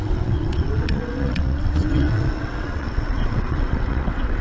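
Riding noise from a Kaabo Mantis Pro electric scooter under way: steady wind buffeting on the microphone and road rumble, with a faint whine that rises in pitch about half a second in and a couple of sharp ticks.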